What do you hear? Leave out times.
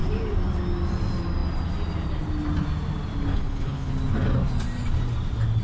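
City bus engine and drivetrain running, heard from inside the bus, with a whine that slowly drops in pitch as the bus eases off.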